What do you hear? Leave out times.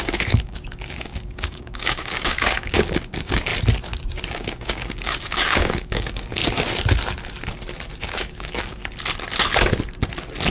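Upper Deck hockey card pack wrappers being torn open and crinkled by hand close to the microphone, in an irregular run of crackles and rips.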